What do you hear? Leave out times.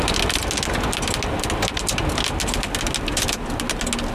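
Wind buffeting the microphone, a low rumble with dense crackling.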